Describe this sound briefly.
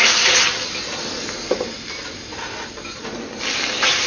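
A hot axe head forged from leaf-spring steel, held in tongs and swished through a trough of water, sizzling and splashing in uneven bursts as the blade is quenched.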